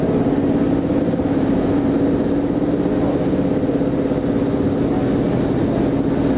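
EP07 electric locomotive humming steadily as it pulls slowly away with its express train.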